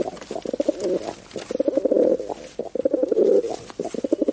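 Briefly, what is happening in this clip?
Pigeons cooing.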